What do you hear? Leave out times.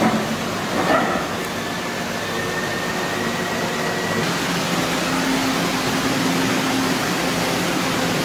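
Walking excavator's engine and hydraulics running steadily under a constant hiss.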